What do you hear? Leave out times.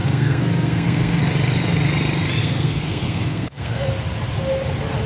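A steady low hum over an outdoor background hiss.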